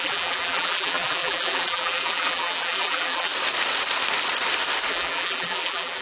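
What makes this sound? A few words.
frying pan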